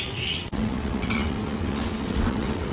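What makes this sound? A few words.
bird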